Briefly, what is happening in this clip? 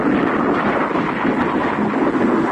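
Steady loud rush of road and wind noise inside a car's cabin travelling fast through a tunnel.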